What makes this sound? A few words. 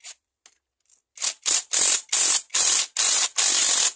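impact wrench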